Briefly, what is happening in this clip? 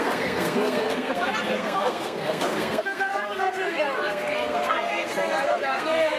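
A group of young men talking over one another at once: overlapping chatter with no single voice standing out.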